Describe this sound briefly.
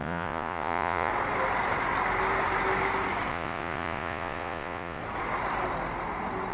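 Steady drone of vehicle engines running, mixed with the chatter of an outdoor crowd.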